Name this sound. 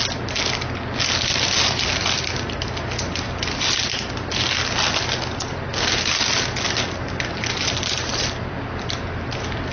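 plastic packaging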